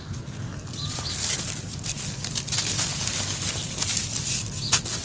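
Dry sand-cement chunks crunching and crumbling in bare hands, with grit and dust pattering down onto loose sand; a sharper crunch near the end.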